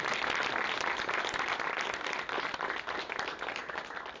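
Audience applauding, a dense patter of many hands clapping, which fades out quickly shortly before the end.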